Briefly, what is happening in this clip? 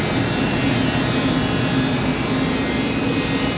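VDF DUS 800 CNC lathe running on a test run: a steady machine hum with a whine of several high, steady tones.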